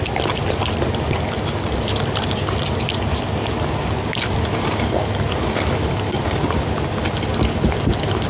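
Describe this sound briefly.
A dog lapping and chewing soupy dried pollack and beef from a ceramic plate, close to the microphone: continuous licking and chewing with many short sharp clicks of tongue and teeth against the plate, a few of them louder.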